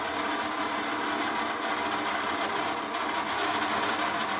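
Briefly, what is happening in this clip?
Aciera F1 milling machine running with its spindle at about 2000 RPM while the table is fed by hand lever to mill teeth in a brass ratchet wheel. A steady machine hum.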